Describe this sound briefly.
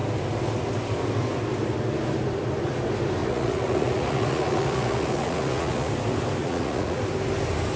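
A field of 602 crate-engine dirt late model race cars running around the track, a steady dense blend of many V8 engines.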